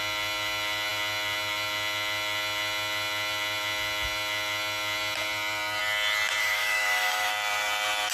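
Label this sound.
hair clipper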